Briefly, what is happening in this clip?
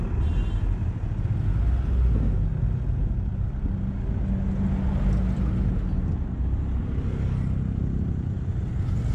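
Engine of a small Mahindra dump truck running as it drives slowly, its pitch rising and falling with the throttle, over the noise of road traffic.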